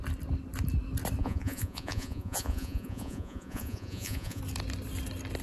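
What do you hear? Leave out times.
A cat eating wet cat food from a bowl at close range: irregular wet chewing and smacking clicks.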